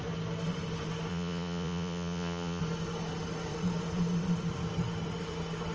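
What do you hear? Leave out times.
Tool post grinder with a GMN spindle grinding a W20 holder turning in a lathe: a steady machine hum with a higher whine, over the hiss of the wheel cutting steel.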